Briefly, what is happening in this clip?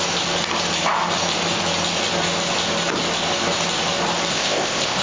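Steady hum of running machinery over an even rushing noise.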